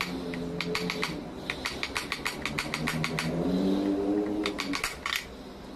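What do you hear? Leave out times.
Small hammer tapping a glued wooden cross-guard down onto the blade of a wooden scout knife.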